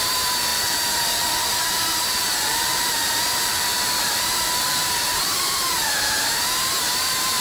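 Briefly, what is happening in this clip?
FPV quadcopter's brushless motors and propellers whining loudly over a hiss of prop wash, heard through the onboard camera, the pitch wavering as the throttle changes.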